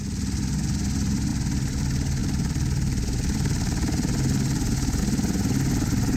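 Helicopter running on the ground with its main rotor turning: a steady engine hiss over a fast, low beating of the rotor blades.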